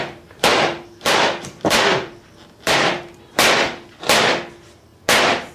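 A hammer striking a wooden bed frame, knocking its parts together: eight sharp blows, steady at about one every two-thirds of a second, each with a short ring.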